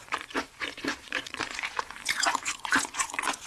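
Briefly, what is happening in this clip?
A person biting and chewing raw striped mullet close to the microphone.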